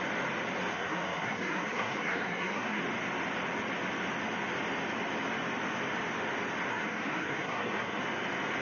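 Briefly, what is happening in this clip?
A ship's marine diesel engine running at a steady speed, its flywheel and shaft turning, heard as a loud, unchanging machinery drone inside the engine room.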